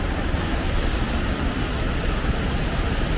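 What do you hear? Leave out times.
Steady rushing roar of Shifen Waterfall, a broad ledge waterfall pouring into a deep pool.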